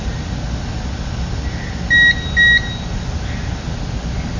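Multimeter continuity tester giving two short, high-pitched beeps about half a second apart as the probes touch the flight controller's pads: the beep signals a closed circuit, confirming the connection.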